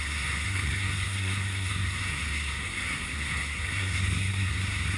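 The engines of a 54-foot custom Carolina sportfishing boat droning steadily under way, over a constant rush of wind and water, and a little louder from about four seconds in.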